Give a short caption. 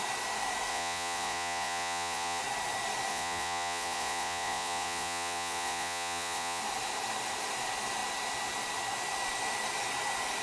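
A few light clicks and knocks.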